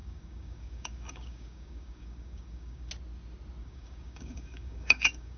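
Squeeze-handled stainless-steel mesh tea ball clicking and tapping against ceramic ramekins as it is opened, closed and moved between them. A few light clicks, then two sharper clicks close together near the end.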